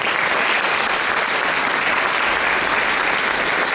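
Audience applauding in a hall, steady dense clapping that breaks out all at once at the end of a speech.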